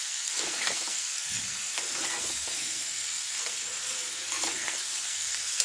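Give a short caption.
Paneer and vegetables sizzling in spiced oil in a pan as they are stirred and sautéed into the masala. The steady frying hiss is broken a few times by short scrapes and knocks of the stirring utensil against the pan.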